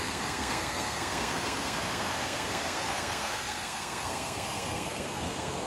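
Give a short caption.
Fast-flowing stream rushing and cascading over the steps of a concrete channel: a steady, unbroken rush of water.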